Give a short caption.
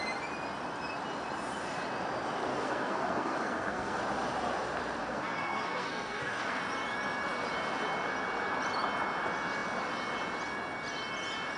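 Adelaide Metro 4000 Series Bombardier electric train coming slowly into the station, with a steady rumble of wheels on rail that grows a little louder.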